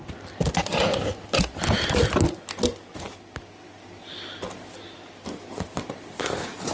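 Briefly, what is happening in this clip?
A cardboard toy box and plastic packaging being handled.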